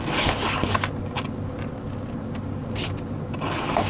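Soft rustling of a printed cross stitch chart on heavy, tear-resistant paper being handled, with a few faint ticks and one sharp click about four seconds in.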